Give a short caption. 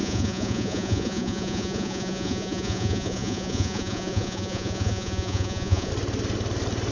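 Kohler K241 10 hp single-cylinder engine of a 1972 Gravely Commercial 10A running steadily under load while its snowblower attachment throws snow, with a steady whine over the engine note.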